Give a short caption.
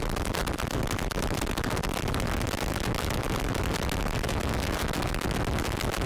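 Wind rushing over the camera microphone with a Yamaha Vixion's single-cylinder engine running underneath, ridden steadily at speed.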